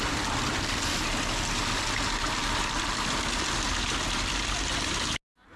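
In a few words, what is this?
noise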